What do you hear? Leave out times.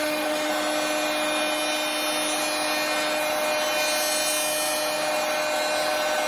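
CNC router spindle running at speed with a steady high whine, its cutter skimming the MDF spoilboard with a steady rushing, rubbing noise underneath.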